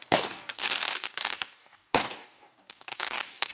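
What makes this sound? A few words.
fireworks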